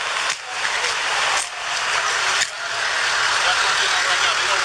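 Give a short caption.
Rustling and knocking of a body-worn camera as its wearer walks, over a loud steady hiss of outdoor noise.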